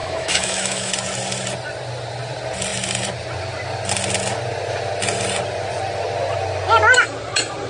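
Welding arc struck in four short bursts of hiss with the welding machine's hum under them, as when tacking or stitch-welding a pin. Near the end come a short squeak and a couple of sharp metallic clinks.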